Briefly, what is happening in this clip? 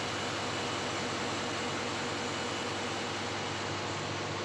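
Large stationary diesel generator engines running, a loud, steady din with a fast even pulse beneath it.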